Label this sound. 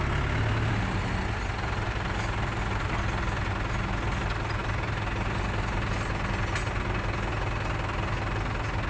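tractor engine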